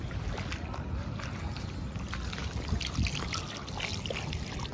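Water running from a plastic garden hose onto a wet concrete slab: a steady gush and splash with scattered small ticks, and a soft knock about three seconds in.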